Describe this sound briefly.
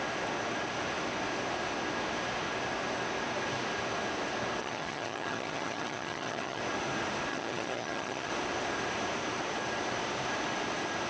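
Pita dough laminating and sheeting line running: a steady, even mechanical whir of conveyors and rollers, with a thin steady high-pitched whine on top.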